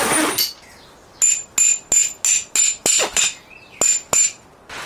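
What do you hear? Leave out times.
Zippers on the canvas side walls of a James Baroud Falcon 270-degree awning being worked.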